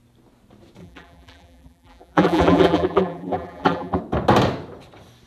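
A corkboard on a whiteboard being handled and pressed, heard as a sudden run of loud thuds and clatter starting about halfway in, after a faint hum of room tone.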